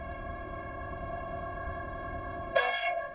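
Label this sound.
train horn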